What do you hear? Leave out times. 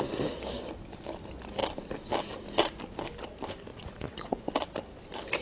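A person biting into and chewing a chicken shawarma wrapped in flatbread: irregular crunchy chewing clicks.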